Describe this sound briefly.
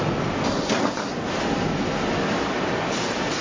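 Car-factory machinery running: a steady mechanical din from conveyors and production machines, with frequent metallic clanks and knocks.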